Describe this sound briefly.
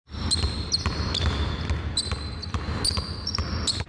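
After a brief silence, a basketball bounces irregularly on a hardwood gym floor while sneakers give short, high squeaks, with some echo after the bounces.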